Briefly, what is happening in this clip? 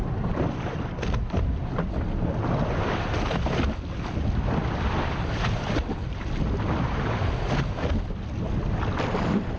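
Wind buffeting the microphone over choppy sea, with waves slapping against the hull of a drifting boat.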